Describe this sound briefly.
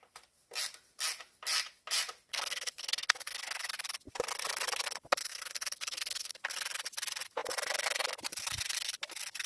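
Hand ratchet clicking in quick stop-start runs as the valve cover cap bolts are wound down onto their studs.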